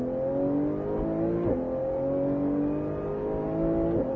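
Porsche 991 GT3's naturally aspirated flat-six accelerating hard, heard inside the cabin, its pitch climbing steadily. Two quick upshifts cut the note down, about one and a half seconds in and again near the end, before it climbs again.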